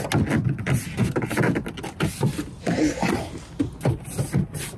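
Irregular knocks, rustles and bumps of handling noise as the phone camera is picked up and carried across the car.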